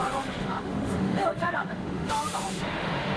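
City bus running, a steady rumble with voices talking over it, and a short sharp hiss about two seconds in.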